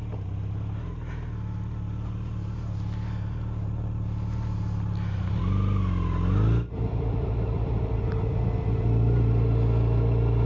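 Yamaha FJR1300's inline-four engine idling steadily, then picking up as the motorcycle pulls away from a stop, with a brief drop about seven seconds in, and then running louder under acceleration near the end.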